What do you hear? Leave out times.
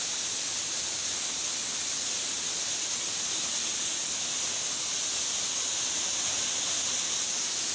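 Low rumble of a loaded kiln car moving through a tunnel kiln.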